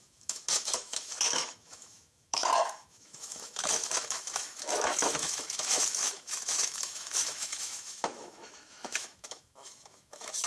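Plastic shrink-wrap crinkling and tearing as a metal hockey-card tin is opened, with clicks and light metallic clanks from the tin and the card packs being handled. The loudest sound is a sharp knock about two and a half seconds in.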